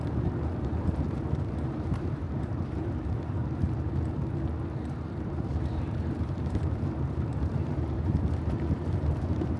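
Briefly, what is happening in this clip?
Riding noise from a bicycle on the move: a steady low rumble of wind and road on the microphone, with scattered small clicks and rattles.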